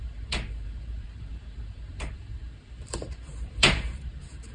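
Fingers handling and pressing a paper planner sticker onto a planner page: a few light clicks and taps on the paper, the loudest a little over three and a half seconds in, over faint handling noise.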